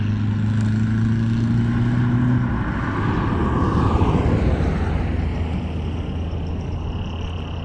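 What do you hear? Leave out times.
A car passing on the road.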